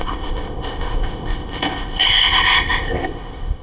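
Kitchen knife sawing through the crisp, deep-fried batter crust of a sandwich, a run of crunching clicks. About two seconds in there is a brief, harsher scrape as the steel blade rubs against the ceramic plate.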